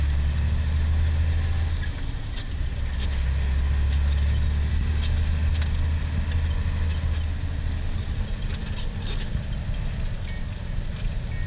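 Scania truck's diesel engine running, heard from inside the cab while driving, with scattered light clicks and rattles. The low engine hum drops off noticeably about seven and a half seconds in.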